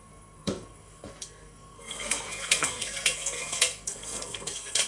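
A single knock about half a second in, then from about two seconds in a utensil stirring béchamel sauce in a stainless steel saucepan, scraping and clinking against the pan.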